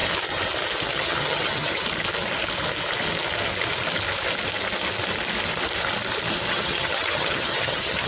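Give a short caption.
Chicken karahi curry boiling in an aluminium pot over a wood fire: a steady, dense bubbling.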